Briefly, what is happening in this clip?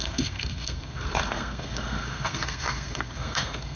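Small foam adhesive dots (Stampin' Up! Dimensionals) being peeled one after another off their backing sheet and pressed onto a cardstock panel. The sound is a string of soft peels, paper rustles and small irregular clicks and taps.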